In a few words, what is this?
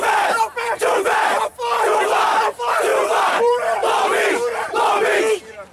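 group chant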